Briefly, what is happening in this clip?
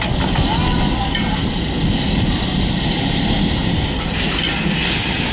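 Heavy truck rolling slowly over a ferry's steel loading ramp, its diesel engine running low under metallic creaks and clanks from the ramp.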